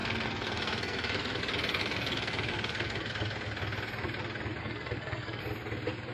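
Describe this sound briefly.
Truck's diesel engine running steadily at low revs, its rapid low pulse continuing without change.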